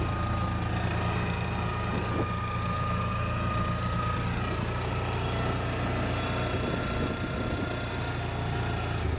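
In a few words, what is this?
UTV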